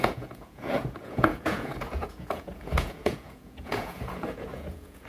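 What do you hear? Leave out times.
Scissors snipping and a cardboard-and-plastic toy box being handled: irregular clicks, scrapes and crinkles.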